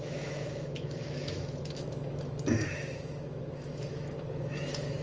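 Soft wet squishing of mac and cheese being worked in a pot, with scattered light clicks and one slightly louder knock near the middle, over a steady low hum.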